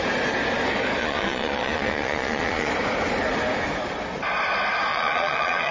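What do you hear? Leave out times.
Freight train of tank cars rolling by, with a continuous rumble of wheels on rail.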